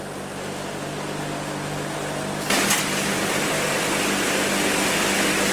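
Factory metalworking machinery running with a steady hum that grows louder. About two and a half seconds in, a loud hissing machine noise starts, with a couple of short metal clanks.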